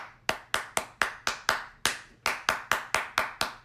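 Hand claps in a short, steady repeating rhythm, about four claps a second, demonstrating how simple a single player's part in West African Ewe drumming is when it is repeated over and over.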